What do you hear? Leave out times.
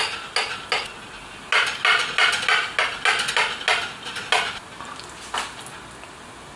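A spatula cutting down through a baked lasagna's browned cheese top, scraping against the ceramic baking dish.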